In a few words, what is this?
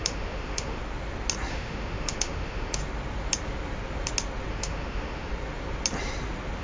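computer mouse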